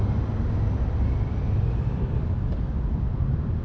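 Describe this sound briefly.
Steady street traffic noise.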